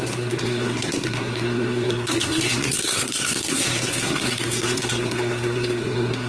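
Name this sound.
shredder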